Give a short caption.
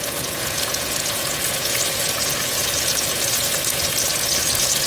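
Veal eye round searing in hot oil in an enamelled cast-iron Dutch oven on medium-high heat, a steady sizzle as the meat browns.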